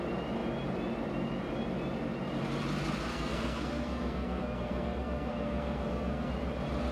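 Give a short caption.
Two ex-VR S class streamliner diesel-electric locomotives, each with an EMD 16-567C two-stroke V16, working hard as they pull a loaded grain train away from a stand. They howl, and the engine whine climbs in pitch as they notch up and draw past close by.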